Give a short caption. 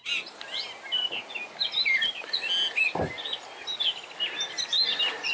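Small songbirds chirping and twittering, many short high calls spread throughout, with a brief lull early on and a few scattered knocks.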